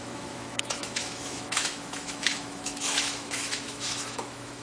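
Scattered light clicks and a few brief rustles of movement on a tile floor, over a steady low hum.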